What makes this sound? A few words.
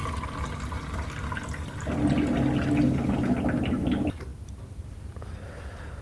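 water cooler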